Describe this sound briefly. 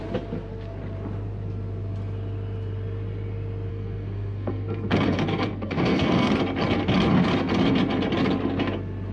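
Hyundai HX85A excavator's diesel engine running steadily through a trenching cycle.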